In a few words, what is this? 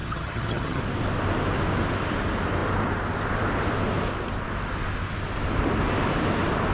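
surf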